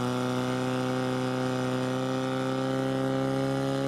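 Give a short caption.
Portable fire pump's petrol engine revved hard and held at high speed, pumping water out to the hose lines.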